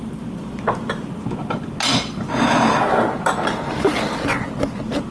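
Metal cutlery clinking and scraping against a ceramic plate and a glass bowl: scattered light clicks, a loud clatter about two seconds in, then a second or so of scraping and more clinks.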